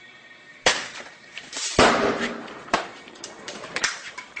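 Firecrackers going off: four sharp bangs about a second apart, with crackling between them.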